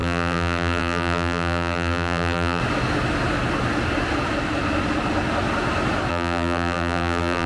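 Caterpillar 3516B-HD V16 twin-turbo diesel engines idling in the engine room, a loud, steady drone that holds unchanged.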